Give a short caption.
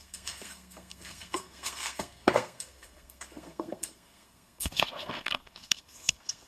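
Scattered clicks and knocks from handling jump-lead clamps and parts on a motorcycle.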